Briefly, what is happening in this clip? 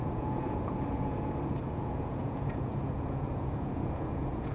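Small boat's motor running steadily, a constant low hum over a haze of outdoor noise.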